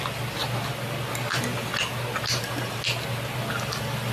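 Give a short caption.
Close-up eating of grilled skewered meat: chewing with about six sharp, wet mouth clicks and smacks, over a steady low hum.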